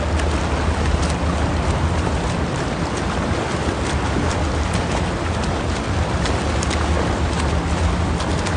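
Freestyle swimmers' arm strokes and kicks splashing in a pool, an even watery wash with small slaps scattered through it, over a steady low hum.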